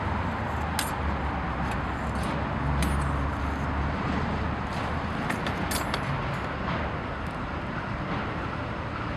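Bent steel wire rake tines clinking lightly a few times as they are handled, with a small cluster of clicks about five and a half seconds in, over a steady background hiss.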